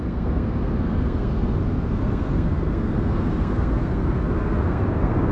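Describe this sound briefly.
Delta IV Heavy rocket's three RS-68A engines at liftoff, heard from a distance.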